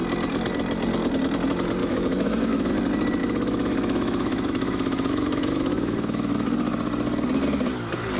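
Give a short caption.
Dirt bike engine running close to the camera, its revs rising and falling continuously as the bike picks its way along a rocky trail.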